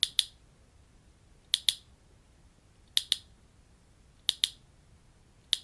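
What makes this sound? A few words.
clicker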